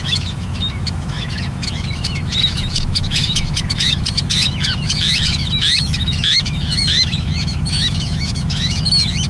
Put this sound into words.
Soundscapes > Nature
A Migratory Bird nesting site on the beach at Perdido Pass on the Alabama Gulf Coast. Nearby boat traffic, car traffic, waves and wind.